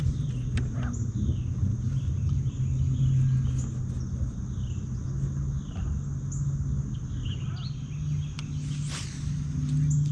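Steady low hum of a bow-mounted electric trolling motor running, with birds chirping repeatedly in the background.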